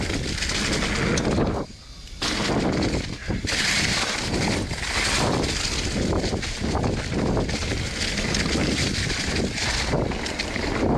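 Mountain bike riding fast down a dirt trail covered in dry fallen leaves: tyres crunching through the leaves, wind on the microphone, and repeated knocks and rattles from the bike over bumps. The noise dips briefly about one and a half seconds in.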